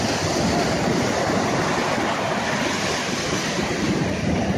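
Ocean surf breaking and washing onto a flat sandy beach, a steady rush of noise, with some wind.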